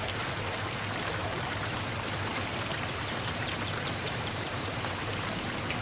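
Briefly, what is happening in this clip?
Steady running water of a flowing stream, rushing and trickling.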